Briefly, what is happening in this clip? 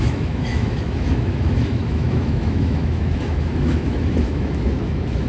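Loaded freight wagons, grain hoppers and box cars, rolling past: a steady heavy rumble of steel wheels on the rails with scattered clacks.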